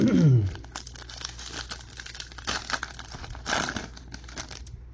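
Foil wrapper of a trading card pack crinkling and tearing as it is ripped open by hand, with a louder rip about four seconds in.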